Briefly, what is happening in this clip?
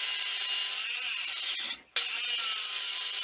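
Circular saw cutting through a hardwood butcher-block countertop.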